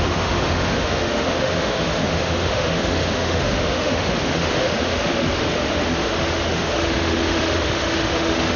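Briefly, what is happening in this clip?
Steady wash of ocean surf breaking on the beach, an even rushing noise with a faint low hum underneath.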